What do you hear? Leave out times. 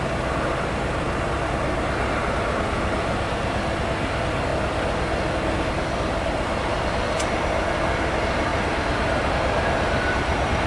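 BNSF freight train rumbling, growing steadily louder.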